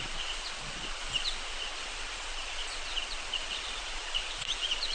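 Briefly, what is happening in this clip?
A flock of American goldfinches twittering at a feeder: many short, high chirps run on without a break over a steady outdoor hiss.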